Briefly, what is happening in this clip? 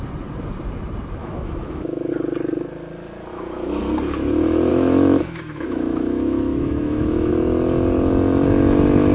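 Honda C90 single-cylinder four-stroke engine in a Honda Dax, heard from the bike while riding. The engine note climbs in pitch over several long pulls, each breaking off and starting again lower, with a low rumble underneath.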